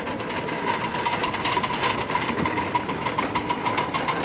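A 5-inch gauge live-steam Double Fairlie locomotive running past, its exhaust beating in a fast, even chuffing rhythm, with a steady high tone underneath.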